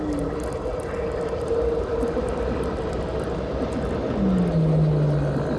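A low, steady drone with a faint held tone above it. A deeper tone slides down and holds for about a second, starting a little past two thirds of the way through.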